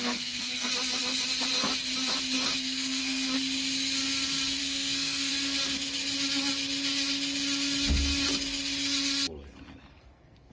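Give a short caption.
Handheld rotary tool with a sanding drum running steadily, grinding a small metal ring piece: a constant motor whine under a grinding hiss, the pitch creeping slightly upward.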